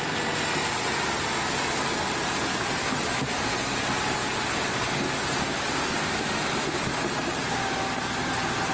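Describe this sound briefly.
Kubota M6040 tractor's four-cylinder diesel engine running steadily while pushing a blade through deep paddy mud, its pitch rising and falling with the load.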